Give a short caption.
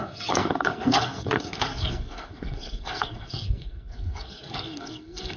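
Goats bleating.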